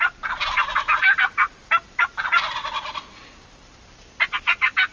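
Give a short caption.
Wild turkeys gobbling in repeated bouts of rapid rattling calls, with short pauses between the series.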